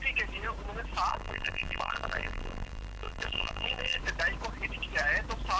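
A person speaking over a telephone line.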